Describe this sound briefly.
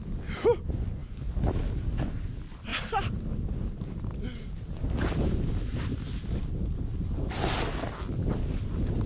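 Wind buffeting the microphone of a pole-held action camera while a snowboard rides through deep powder snow.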